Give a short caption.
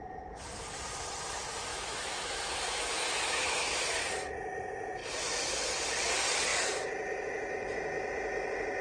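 Radio-controlled M41 Bulldog model tank running as it drives across grass.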